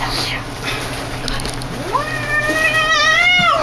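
A cat in labour yowling: one long, drawn-out cry about two seconds in, lasting nearly two seconds and sagging in pitch at the end. It is a sign of the pain of giving birth to her first kitten.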